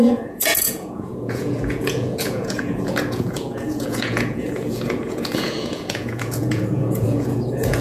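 A voice calls out briefly at the start, then a sharp click, then faint crinkling and light ticks as a small plastic sachet is handled and torn open.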